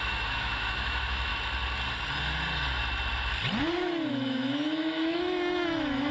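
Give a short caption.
Small FPV quadcopter's brushless motors and propellers, heard from the camera mounted on its frame: a steady high whine at low idle on the ground.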